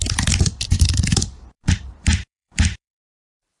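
Computer keyboard typing: a quick run of keystrokes, then three single key presses about half a second apart.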